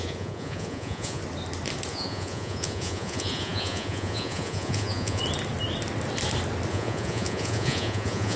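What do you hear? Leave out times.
Farm animals bleating off and on over a steady low outdoor background, with scattered short high chirps.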